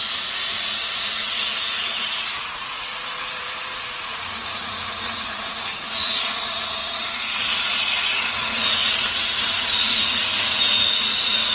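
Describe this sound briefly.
Electric 4-inch angle grinder fitted with a chainsaw bar and chain, running continuously as it cuts into a tree trunk. Its high whine wavers up and down in pitch as the chain bites into the wood and eases off.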